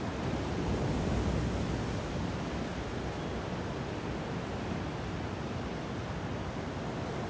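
Ocean surf washing steadily against a rocky shore, a continuous rushing noise that swells slightly about half a second in.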